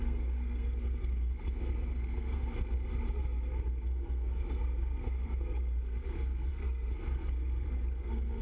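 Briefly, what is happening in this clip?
Motorcycle cruising at highway speed: a steady engine drone under a heavy, constant wind rush on the bike-mounted microphone.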